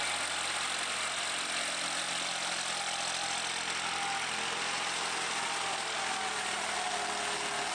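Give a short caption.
New Holland TT55 tractor's diesel engine running steadily under load as it drives a rotary tiller through wet paddy mud.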